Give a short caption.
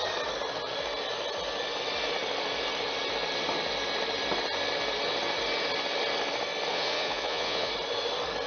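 Electric hand mixer running steadily, its beaters whipping a thick bowl of chocolate buttercream frosting.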